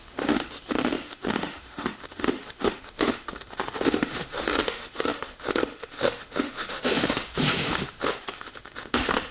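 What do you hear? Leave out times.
Crushed ice being crunched between the teeth in a dense, continuous run of crackling bites.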